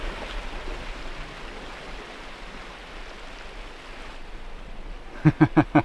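Steady rushing of wind and sea surf, which eases off about four and a half seconds in; near the end comes a brief wordless voice sound.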